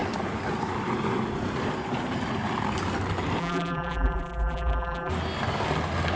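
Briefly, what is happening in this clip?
12-volt Power Wheels ride-on quad driving on asphalt: a steady noisy rumble from its hard plastic wheels on the pavement and its electric drive.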